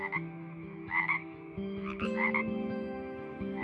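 Frog croaking: short calls of two or three quick notes in a row, repeated about once a second.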